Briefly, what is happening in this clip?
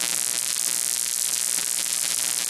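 Steady electrical hum and buzz, a constant set of evenly spaced tones over a loud hiss, unchanging throughout with no speech heard.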